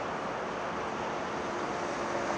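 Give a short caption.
Diesel construction machinery running steadily, with engine tones that rise and fall as the machines work over a constant drone.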